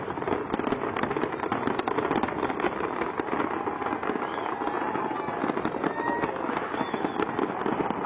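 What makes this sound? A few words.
fireworks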